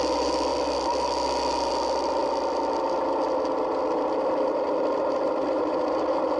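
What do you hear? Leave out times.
Yamaha Midnight Star 1900's V-twin engine running steadily under way, picked up by a camera mounted on the motorcycle, with wind and road noise.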